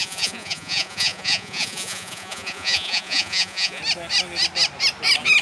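Red-backed flameback woodpecker, held in the hand and tangled in string, giving a rapid series of harsh, repeated calls at about five a second: the distress calls of a trapped, handled bird. The calls weaken a second or two in and come back louder from about two and a half seconds in, over faint low voices.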